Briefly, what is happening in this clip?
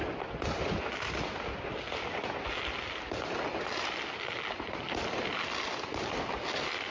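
Fireworks and firecrackers going off all around in a dense, near-continuous run of bangs and crackles.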